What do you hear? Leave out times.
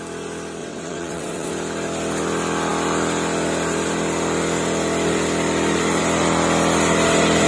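Small engine of a motorised crop sprayer running steadily as it sprays a pigeon pea crop, growing gradually louder.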